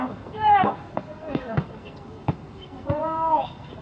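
A basketball bouncing on an outdoor court, about five sharp bangs over two seconds, mixed with players' loud shouted calls.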